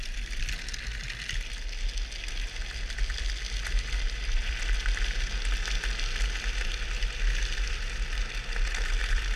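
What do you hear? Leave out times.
Hard PVC sleeves on a drift trike's rear wheels hissing as they slide over the asphalt on a fast downhill run, with wind rumbling on the helmet-mounted microphone.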